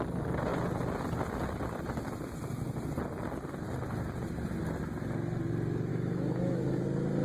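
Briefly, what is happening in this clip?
Motorcycle riding at road speed, heard from the pillion of a 2008 Buell 1125R: its V-twin engine runs steadily with wind rushing over the microphone.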